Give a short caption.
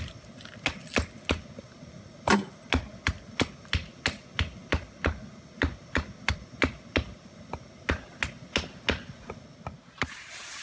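Hatchet chopping at a stick on a log chopping block.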